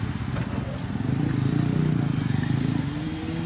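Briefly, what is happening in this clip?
Motocross bike engines running.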